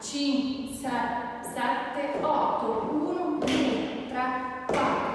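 A woman's voice speaking and counting dance steps, with thuds and taps of cowboy-boot steps on the floor.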